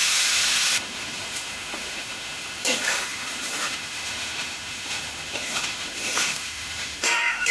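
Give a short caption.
Mixed vegetables in mustard paste sizzling in hot mustard oil in a kadai, with a metal spatula scraping and knocking against the pan as they are stirred and fried down with the spices.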